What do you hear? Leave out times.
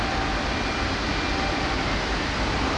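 Steady shipyard machinery din.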